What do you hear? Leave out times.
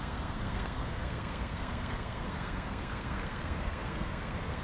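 Hirni waterfall in monsoon flood roaring: a steady, even rush of falling water.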